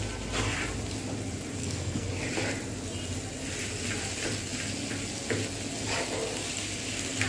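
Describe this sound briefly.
Boiled potato chunks frying in oil in a non-stick kadai with a light sizzle, stirred and scraped with a wooden spoon, the spoon knocking against the pan now and then.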